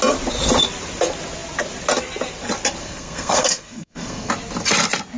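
Steel plate and small steel bowls lifted out of a hot kadai with metal tongs and set down: a string of sharp metal clinks and clanks, some ringing briefly.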